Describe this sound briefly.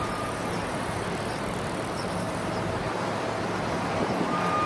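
Steady city street traffic noise heard while cycling.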